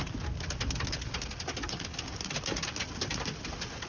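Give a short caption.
Hail and heavy rain drumming on a car's roof and windshield, heard from inside the cabin: a dense, unbroken clatter of small hits, with a low rumble of the moving car underneath.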